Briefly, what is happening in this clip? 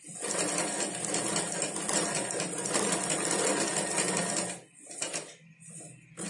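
Black domestic straight-stitch sewing machine stitching through cloth and a paper pattern.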